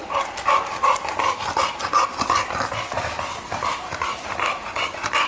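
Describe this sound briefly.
Two dogs close up, panting with short whines and snuffles that come unevenly.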